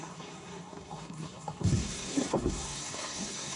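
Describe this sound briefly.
Kitchen sink faucet running.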